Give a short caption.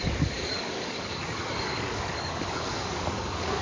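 Steady rushing water of a waterfall and its pool.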